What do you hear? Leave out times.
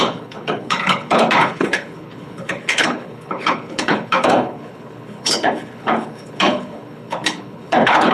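An AC compressor being handled into its mounting on the engine: irregular metal knocks, clatters and scrapes as the compressor body and bolts are shifted against the bracket.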